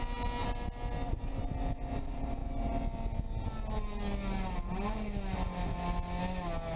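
Race car engine running hard, heard from inside the stripped cabin with road and wind noise. Its pitch holds steady, drops a little about halfway, dips and rises briefly about four and a half seconds in, then slowly falls.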